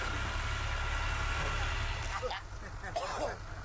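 A low, steady rumble, of the kind an idling engine or wind on the microphone makes, that drops away about two and a half seconds in. Faint snatches of voices come in the second half.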